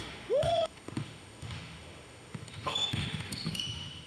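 Basketball bouncing on an indoor gym court, with sharp knocks through the stretch. A short loud rising squeal comes about half a second in, and there are short high squeaks near the end.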